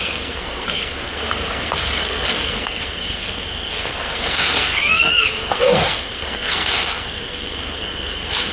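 Rainforest background of a steady high insect drone, with short chirping bird calls about halfway through and again at the end. A few brief rustles, the loudest sounds, come from handling in dry leaf litter around the middle.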